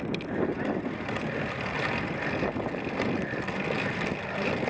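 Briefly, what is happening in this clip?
Cyclocross bike being ridden over rough ground: a steady rumble of tyres and rattle of frame and drivetrain, broken by scattered sharp knocks.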